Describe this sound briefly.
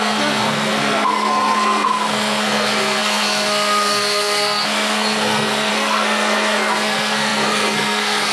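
Router spindle on a CNC gantry router running steadily, mixed with a dust extractor's rush, as the cutter mills holes for threaded inserts into a plywood worktop.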